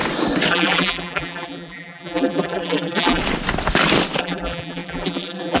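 Footsteps crunching over leaf litter, pine needles and small sticks on a forest floor, coming in irregular bursts of crackles and sharp snaps.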